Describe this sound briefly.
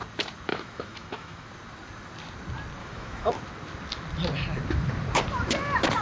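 Outdoor ambience.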